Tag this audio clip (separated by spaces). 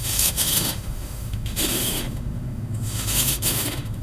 field-recording metal metallic rust scrape